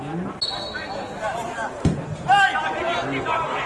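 A referee's whistle gives one short, steady blast about half a second in, and a single sharp thud follows about two seconds in. Players shout on the pitch afterwards.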